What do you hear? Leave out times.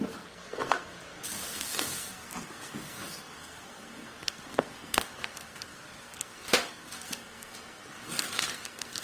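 Scattered knocks, clicks and rustles of things being handled and set down in a small room.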